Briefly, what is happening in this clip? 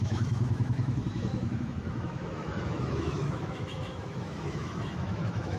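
Motor scooter engine running as it passes close by, over people's chatter.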